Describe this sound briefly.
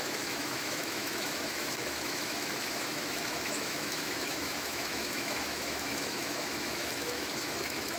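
Steady rain falling with runoff water running across the ground in a continuous hiss.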